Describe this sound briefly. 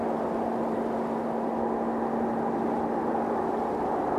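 Jet engines of an Airbus A350-941, its Rolls-Royce Trent XWB turbofans, giving a loud, steady noise with a faint whine over it.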